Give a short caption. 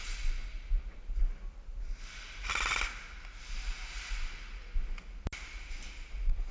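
A person breathing heavily and slowly close to the microphone, with a rasp on two of the breaths.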